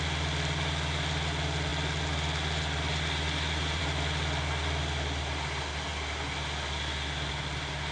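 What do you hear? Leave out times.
Challenger II ultralight's engine and propeller droning steadily in cruise flight, heard aboard with a steady wind rush.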